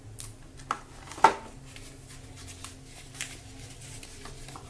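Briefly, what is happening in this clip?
Unboxing handling noise: a soft drawstring pouch and a clear plastic packaging tray being handled and the pouch opened, with light rustling and a few sharp taps.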